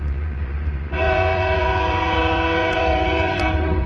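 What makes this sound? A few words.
train horn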